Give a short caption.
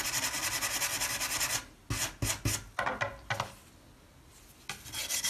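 Metal wire brush scrubbed hard back and forth over a rusty knife blade to strip heavy rust, a dense rasping scrape.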